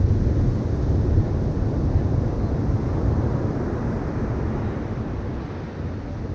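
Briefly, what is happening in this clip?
Ocean surf breaking on a sandy beach, with wind buffeting the microphone.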